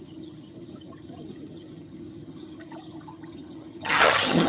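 Baby monkey splashing in shallow pond water: a sudden loud splash about four seconds in as it lunges through the water. Before that only a steady low hum is heard.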